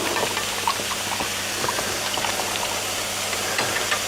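Minced beef and diced peppers frying in a wok: a faint, even sizzle with scattered small pops and crackles.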